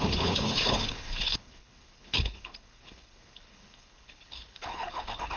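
Cut branches rustling and scraping as they are handled and dragged, stopping abruptly about one and a half seconds in. A single sharp knock follows about a second later, then quiet outdoor air.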